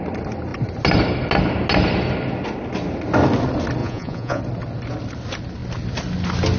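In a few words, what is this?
handling noise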